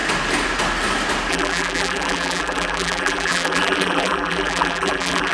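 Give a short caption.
Unitree Aliengo quadruped robot walking on a hard floor: its feet make repeated tapping clicks over a steady high whine.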